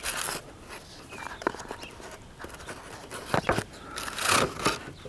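A rigid watch box being handled and slid out of its sleeve: soft scrapes and rustles, with a sharp click about three and a half seconds in.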